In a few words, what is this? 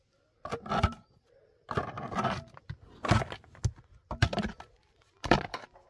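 rock breaking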